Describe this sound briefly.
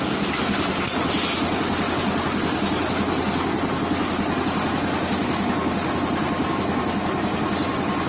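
Drum-type concrete mixer running, its engine and turning drum making a steady, unbroken mechanical noise with a low hum.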